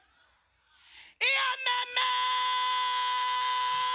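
A praise poet's voice in performance: after a second-long near-silent pause she cries out, then holds one long, high, steady note from about two seconds in.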